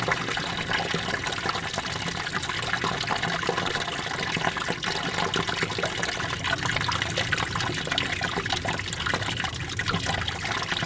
neoscenes: Mint Wash snow melt